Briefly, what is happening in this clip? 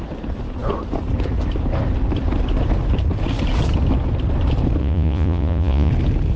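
Mountain bike descending a dry dirt trail: wind buffeting the microphone over tyre rumble.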